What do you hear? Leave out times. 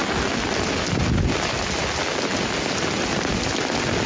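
Heavy rain pouring steadily onto the street and surrounding surfaces, a dense even hiss of falling water.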